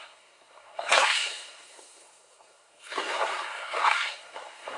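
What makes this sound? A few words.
sea waves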